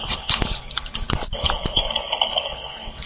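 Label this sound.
computer keyboard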